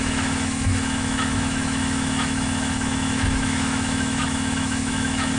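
Steady low machine hum with a couple of faint low thumps, about a second in and midway.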